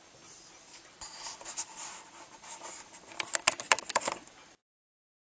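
Rustling and handling noise on a tabletop, ending in a quick run of sharp clicks and knocks about three and a half seconds in, then the sound cuts off.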